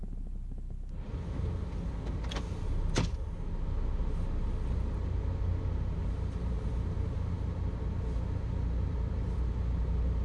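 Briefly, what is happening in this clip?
Idling car engine heard from inside the cabin as a steady low rumble, at about 716 rpm with the vehicle stationary.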